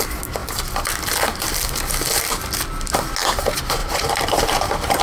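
Funko Mystery Minis blind-box packaging being handled and opened: the small cardboard box and the bag inside it crinkling, with irregular crackles and rustles.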